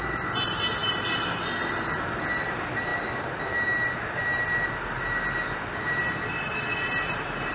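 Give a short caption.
Busy motorbike and car traffic at a street intersection, with vehicle horns.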